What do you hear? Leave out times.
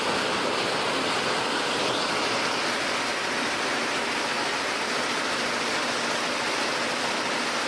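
Jaw-crusher stone-crushing plant running: a loud, steady, dense noise of machinery and rock with a faint low hum underneath.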